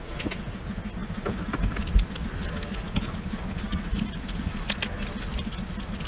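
Scattered light clicks and taps of gloved hands working on a car engine's intake plumbing, loosening and pulling the intake tube off the throttle body, over a steady low hum.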